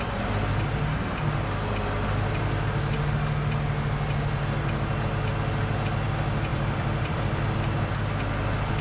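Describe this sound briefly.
Volvo FE 320 truck's six-cylinder diesel engine running steadily while it powers the Hiab loader crane's hydraulics, heard from inside the cab.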